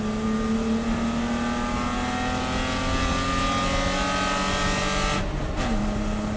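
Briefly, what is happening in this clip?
BMW E30 race car's inline-six engine running under load, its pitch rising slowly through each gear.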